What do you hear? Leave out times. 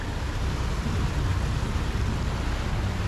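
Steady rush of water spraying and splashing down from the jets and fountains of a children's splash-pad play structure.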